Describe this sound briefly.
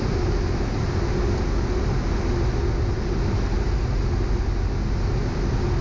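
Piper PA-38 Tomahawk's four-cylinder Lycoming O-235 engine and propeller droning steadily, heard from inside the cockpit during a descent.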